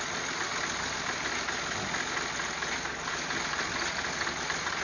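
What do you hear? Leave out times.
Massey Ferguson 260 Turbo tractor's diesel engine running steadily.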